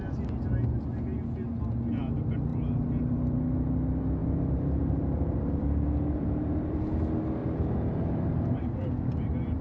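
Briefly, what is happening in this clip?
Supercharged 6.2-litre Hemi V8 of a Dodge Durango SRT Hellcat heard from inside the cabin.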